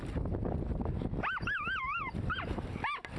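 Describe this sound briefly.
Dogs yipping, barking and whining as they play in shallow surf, over a steady rumble of wind on the microphone.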